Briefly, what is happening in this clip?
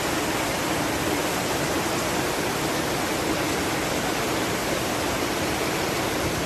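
Mountain stream rushing over boulders: a steady rush of white water that does not change.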